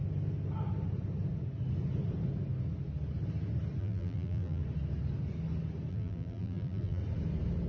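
Steady low rumble of a vehicle engine running at idle.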